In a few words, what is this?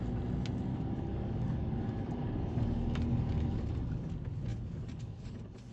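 car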